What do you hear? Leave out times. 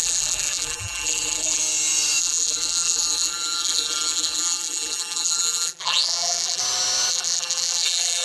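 Craftsman cordless circular saw running and cutting through plywood with a steady high whine.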